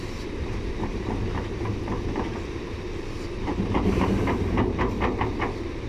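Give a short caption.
Heavy diesel engines work steadily while a wheel loader fills a steel tipper trailer with gravel.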